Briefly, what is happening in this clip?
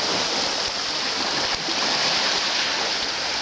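Black Sea water washing over a stony shore: a steady hiss of surf that swells and eases a little from moment to moment.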